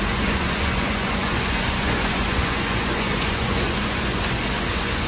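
Automatic bottle filling and capping line running, giving an even, steady hiss of machine noise with no distinct clicks or rhythm.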